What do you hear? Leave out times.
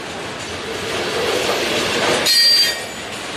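Freight train cars rolling past with a steady rumble of wheels on rail.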